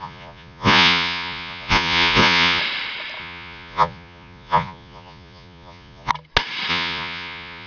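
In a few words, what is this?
rifle shot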